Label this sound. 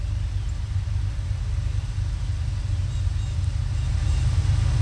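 diesel locomotive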